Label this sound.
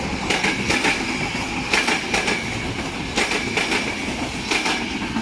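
passenger train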